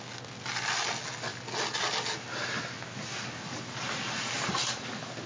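Plastic cling film crinkling in several short rustles as it is peeled back off the surface of urushi lacquer in a pot.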